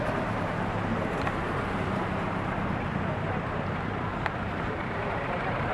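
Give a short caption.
Military vehicles driving past in a street parade, their engines running, over the chatter of a crowd lining the street.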